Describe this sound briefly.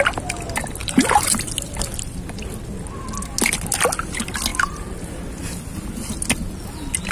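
Hands digging and pulling at wet mud around a hole, squelching and crackling in scattered short bursts.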